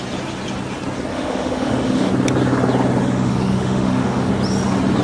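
Mil Mi-8-family military helicopter flying low overhead: a steady drone from its turbines with the fast, even chop of its rotor blades, growing louder about one and a half seconds in.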